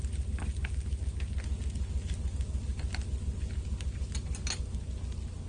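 Egg-battered tofu and burdock pancake frying gently in oil in a nonstick pan over medium-low heat: scattered pops and crackles of spattering oil, over a steady low hum.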